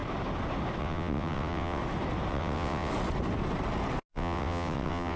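Loud, steady roar of fast-flowing floodwater rushing down a channel, broken by a sudden cut to silence about four seconds in.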